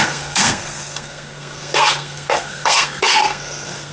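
Margarine being scraped out of a plastic kitchen-scale pan with a utensil: about six short scrapes and knocks, spaced irregularly.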